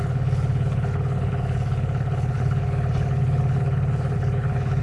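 Boat's outboard motor running steadily at low trolling speed, an even low hum with a rapid pulse.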